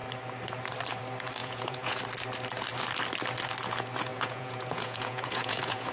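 A clear plastic candy packet of gummy dinosaurs crinkling as fingers handle it and reach inside, a run of small irregular crackles.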